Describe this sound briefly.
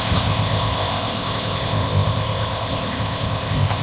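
Kubota rice combine harvester running as it cuts and threshes rice: a steady low engine drone with mechanical clatter over it.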